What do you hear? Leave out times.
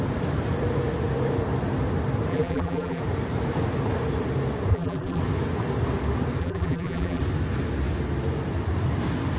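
Road traffic: motor vehicles passing close by.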